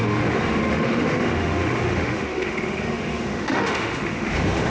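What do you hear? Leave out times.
Forklift truck running as it carries an IBC tote and sets it on a spill pallet, its engine and mast hydraulics rising and falling in pitch as it moves and lifts.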